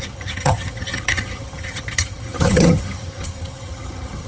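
A handful of sharp clicks and knocks from cheap multimeter test leads being handled: banana plugs pushed into a Fluke 87 multimeter's jacks and the probe tips touched together. The loudest is a short cluster about two and a half seconds in.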